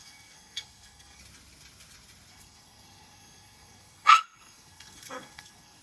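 Small dog, a poodle, gives one sharp bark about four seconds in, then two quieter calls near the end.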